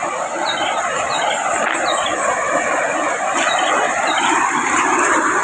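Steady rush of a river flowing over rocky rapids, with one sharp click about one and a half seconds in.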